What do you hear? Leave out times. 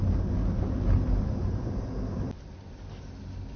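Engine and tyre rumble of a moving car heard from inside its cabin, a low steady sound that swells and eases with the driving.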